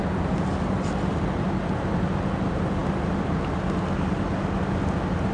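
Steady rushing background noise with a constant low hum underneath, like a machine or fan running.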